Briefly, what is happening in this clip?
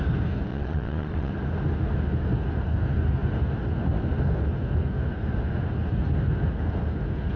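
New York City subway 5 train running through a tunnel, heard from inside the car: a steady, loud rumble of wheels on the track.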